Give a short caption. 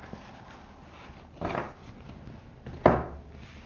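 Mucha tarot cards being swept up from a fanned spread and handled, with a few soft slides and slaps of the cards.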